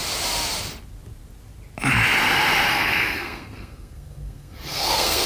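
A man breathing slowly and deeply, three audible breaths about two seconds apart with the middle one the loudest, drawn against resistance bands wrapped around his ribcage.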